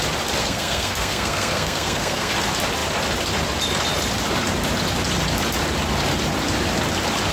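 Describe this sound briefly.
Steady rain falling on garden foliage and surfaces: an even hiss dotted with many separate drop hits.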